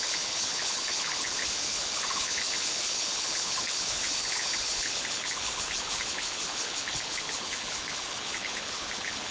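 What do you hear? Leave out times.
Cicada singing.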